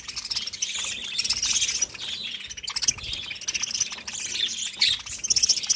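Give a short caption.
A flock of budgerigars chirping and chattering continuously, many high-pitched chirps overlapping with no break.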